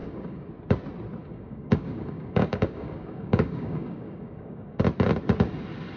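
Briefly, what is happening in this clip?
Fireworks display: aerial shells bursting in a rapid, irregular series of sharp bangs, with a crackling hiss filling the gaps between them.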